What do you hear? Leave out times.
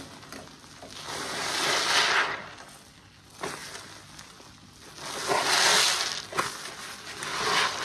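Soapy body sponges squeezed and kneaded in a basin of sudsy water: wet squelching of foam and water.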